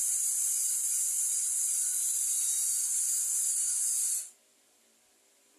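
Cordless drill spinning a fan motor's rotor shaft while fine 600-grit wet sandpaper and penetrating oil polish crust and scratches off it: a steady high hiss that cuts off abruptly about four and a half seconds in.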